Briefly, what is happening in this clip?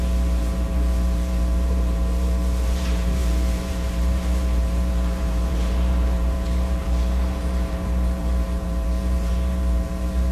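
Steady electrical mains hum, unchanging throughout, with a few faint rustles or knocks scattered through it.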